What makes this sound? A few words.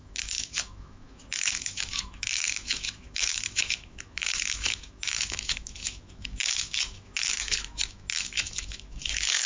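slime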